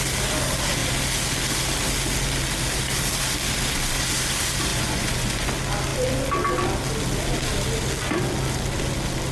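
Okra, onions and chillies sizzling in a hot cast iron kadai as a wooden spatula stirs and tosses them, with a steady hiss and a couple of short knocks of the spatula against the pan about two-thirds of the way through.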